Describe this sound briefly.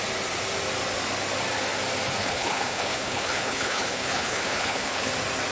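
Ventilation fans of a railway coach compartment running: a steady whirring rush of air with a faint steady hum underneath, and a few light knocks.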